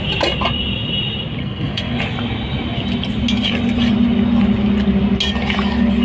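A metal ladle stirs the mutton trotter broth in a large aluminium kadai, knocking against the pan with several sharp clinks spread through.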